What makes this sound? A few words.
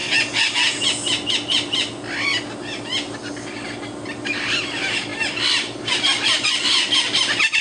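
parrot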